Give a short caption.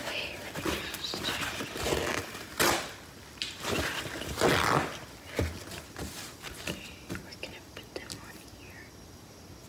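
Handling noises at a kitchen counter.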